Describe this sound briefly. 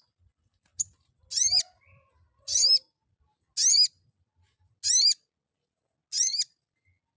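Male olive-backed sunbird (sogon) calling.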